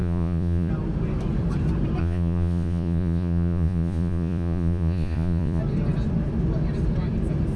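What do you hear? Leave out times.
Steady cabin noise inside an Airbus A319 taxiing after landing: a constant low engine hum and airflow drone, with indistinct passenger voices underneath.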